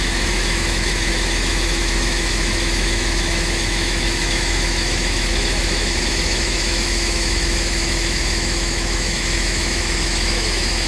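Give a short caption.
A heavy diesel engine running steadily with a constant hum, while a broken-down coach is drawn up the ramp onto a recovery low-loader.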